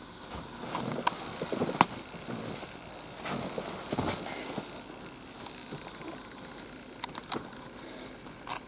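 Handheld camera handling noise: rustling and irregular light knocks and clicks as the camera is moved against a curtain and window frame, busiest in the first half and thinning to a few sharp clicks later.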